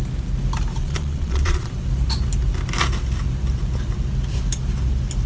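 Steady low electrical hum with a few faint scattered clicks, starting after a short dropout near the beginning.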